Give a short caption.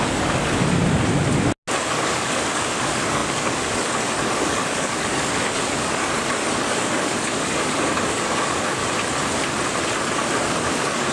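Heavy rain pouring down steadily in a thunderstorm.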